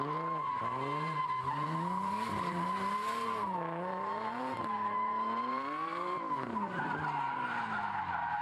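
Nissan 370Z's 3.7-litre V6 drifting: a steady tire squeal over the engine's revs, which rise and fall about once a second. Near the end the squeal stops and the engine settles to a steady drone.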